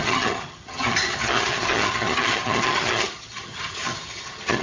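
A utensil stirring brine in a plastic bucket, clicking and knocking irregularly against the bucket's sides as the liquid is mixed.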